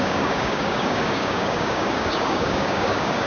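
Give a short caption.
Steady rushing noise of flowing water, with a few faint, short high chirps over it.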